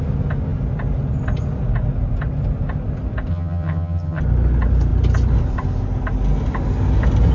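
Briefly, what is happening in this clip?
Semi truck's diesel engine and road noise heard inside the cab while driving, a steady low rumble.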